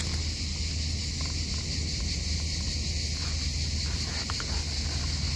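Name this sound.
insects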